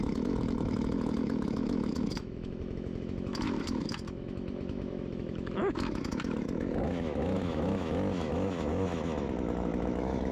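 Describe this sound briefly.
ATV engine running as it is ridden, its speed rising and falling with the throttle.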